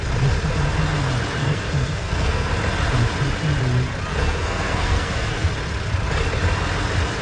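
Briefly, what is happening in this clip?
Heavy off-road truck engine running steadily under load while an overturned trial truck is pulled back onto its wheels.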